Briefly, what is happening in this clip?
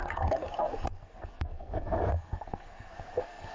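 Splashing and rushing water as a man slides headfirst down a waterfall into the pool, heard muffled and gurgling from water level with many sharp knocks.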